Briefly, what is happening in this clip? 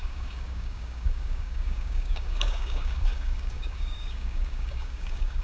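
Kayak paddle strokes dipping and splashing in lake water, over a steady low rumble.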